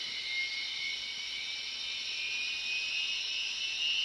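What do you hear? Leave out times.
Loc-Sound DCC sound decoder in an HO scale Union Pacific GTEL 'Big Blow' gas-turbine model playing its turbine sound, a steady jet-like whine that rises slowly in pitch and grows louder.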